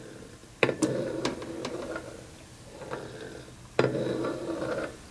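Two sharp clicks about three seconds apart, each followed by about a second of lighter handling noise, as engine parts are handled on the bench.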